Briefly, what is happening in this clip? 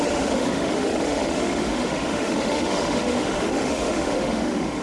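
A passing heritage train's coaches rolling by at close range.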